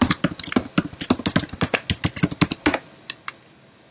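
Quick typing on a computer keyboard for about three seconds as a sudo password is entered at a terminal prompt, then two single key presses.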